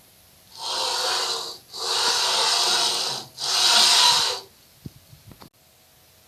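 Laser head carriage on a steel linear guide rail, pushed by hand along the rail in three strokes. Each stroke is a rasping hiss about a second long.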